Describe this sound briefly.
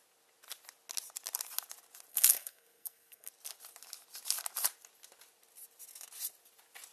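A foil booster pack of trading cards being opened by hand: a run of crinkling and sharp ripping or snipping of the wrapper.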